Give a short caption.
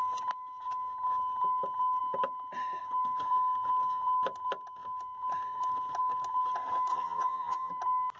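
Dodge Ram 2500's dashboard warning chime sounding one steady high beep, with the key on and the instrument cluster powered up for a test.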